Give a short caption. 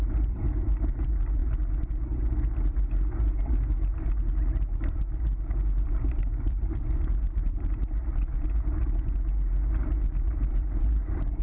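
Kick scooter's wheels rolling fast over a gravel road as a malamute pulls it, a steady, loud rumble heaviest in the low end.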